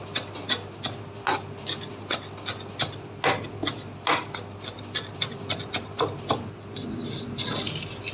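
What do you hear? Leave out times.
Kitchen knife mincing sliced leek on a wooden cutting board: irregular taps of the blade on the board, a few of them louder knocks.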